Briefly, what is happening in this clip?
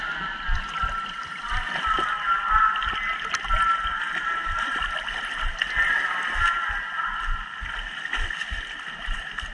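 Pool water lapping and sloshing against a camera at the water surface, with many irregular low thumps, under the steady hiss of a reverberant indoor pool hall. A swimmer's front-crawl strokes splash along the lane.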